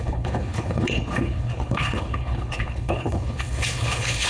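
Handling noise from a Ryobi electric mower's heavy-duty battery charger, a finned metal case with cords, being lifted out of its cardboard box: scattered knocks and clinks, then a rustle near the end.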